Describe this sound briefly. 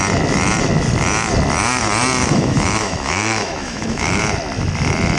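Evolution 60 two-stroke glow engine on an RC model plane running loudly.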